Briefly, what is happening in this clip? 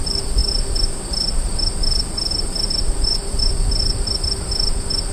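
Crickets chirping faintly and steadily.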